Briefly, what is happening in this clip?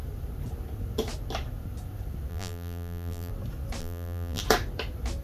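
Scattered small clicks and taps of plastic parts and cable being handled as a laptop's replacement DC charge port and its cable are fitted into the chassis.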